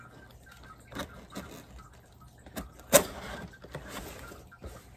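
Box cutter and hands working on a cardboard shipping box: a string of light clicks and scrapes, with one sharp click about two and a half seconds in followed by a brief scraping rush.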